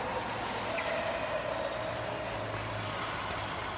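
Steady ambient noise of a large indoor badminton hall, with a low hum running under it and a single faint knock about a second in, as players move about the court between rallies.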